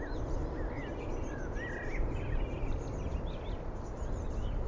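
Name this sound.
jet airliner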